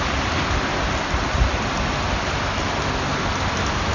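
Steady, even hiss of background noise with a low rumble underneath and no distinct events.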